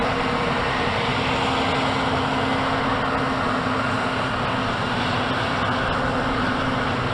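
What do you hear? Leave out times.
Claas Lexion combine harvester running steadily while cutting and threshing standing grain: a continuous engine and machinery drone with a steady hum.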